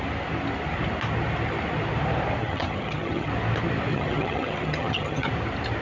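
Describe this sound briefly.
Eating carbonara with a fork from a foam takeout container: irregular sharp clicks, about eight of them.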